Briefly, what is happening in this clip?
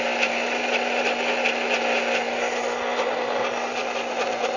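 Countertop blender running continuously at speed: a steady motor hum under the churning of liquid in the jar. Loud enough that a bystander took it for a vacuum cleaner.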